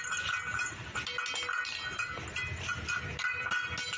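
Steel dog bowl knocking and clattering on a concrete floor several times at irregular moments, over a steady high-pitched tone in the background.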